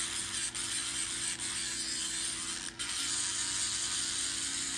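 Dremel rotary tool running at high speed with a stone bit, grinding and polishing the inside of an aluminum cylinder head port. It makes a steady whine with a grinding hiss and dips briefly three times.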